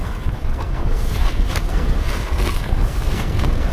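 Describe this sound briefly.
Wind buffeting the microphone, a steady low rumble, with scattered short clicks over it.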